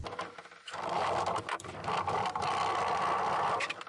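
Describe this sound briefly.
Fast back-and-forth scrubbing of crocus cloth against corroded aluminium inside a plastic mosquito-trap housing, a dense scratchy rasp with small clicks.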